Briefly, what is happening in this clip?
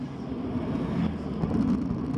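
Steady rush of wind buffeting a bicycle-mounted camera's microphone as a road bike descends at speed.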